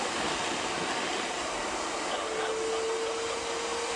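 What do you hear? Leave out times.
Airbus A330 airliner's jet engines: a loud, steady rush.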